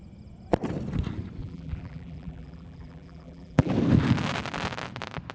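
Coronation sky shot aerial firework going off: a sharp bang about a second in, then a louder bang about three seconds later as a shell bursts, followed by a quick spray of crackles.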